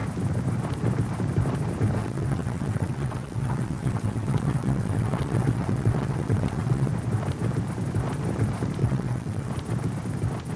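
Hooves of a large group of horses moving together, a dense, continuous low rumble of hoofbeats with faint scattered clicks.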